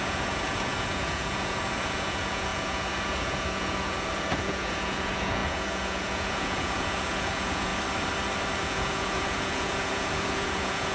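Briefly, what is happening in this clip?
Roomba robot vacuum running, heard from on top of it: a steady motor and fan hum with several steady whining tones.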